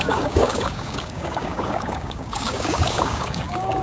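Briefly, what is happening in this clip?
Kayak paddle strokes splashing and dripping in lake water, in an irregular rhythm over a steady background of water noise.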